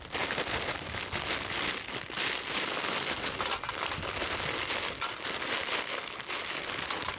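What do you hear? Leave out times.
Plastic bag crinkling as lumps of charcoal are poured into a small folding stainless-steel grill, the pieces clinking and rattling against each other and the metal.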